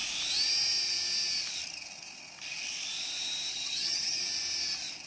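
Small electric motors of a hand-held toy RC helicopter spinning its coaxial rotors: a high whine that starts suddenly, rises in pitch as the throttle goes up, eases off and rises again, then cuts off a little after five seconds. A few sharp clicks of handling follow near the end.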